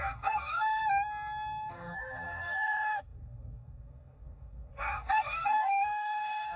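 Rooster crowing twice inside a car, each crow a brief rising start and then one long held note of about three seconds; the second crow starts about four and a half seconds in. A low rumble of the car runs underneath.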